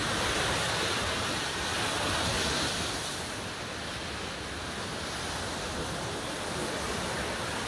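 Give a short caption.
Ocean surf breaking on a sandy beach: a steady wash of waves that swells and eases.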